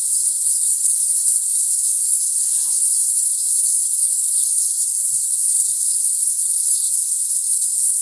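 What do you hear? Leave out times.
Steady, high-pitched drone of a tropical rainforest insect chorus, unbroken throughout, with a few faint soft knocks now and then.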